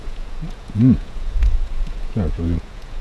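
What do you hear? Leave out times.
Campfire coals crackling and food sizzling on a wire grill over them: a steady hiss with many small sharp pops scattered through it.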